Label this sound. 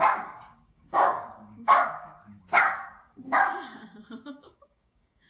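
dog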